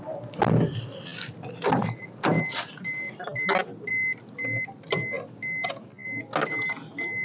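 Car's warning chime beeping evenly, about three beeps a second, starting about two seconds in while a car door stands open. Several sharp thuds sound over it, the loudest two near the start.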